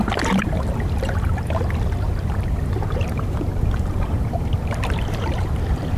Montreal: Lachine Canal: la grande jetee - Lachine Canal: la grande jetee
Condensed from a soundwalk and ride to the end of the big jetty, formerly used for waiting cargo ships. It is now Parc Rene Levesque, an extension of the bicycle path to the mouth of the Lachine harbour, by the rapids.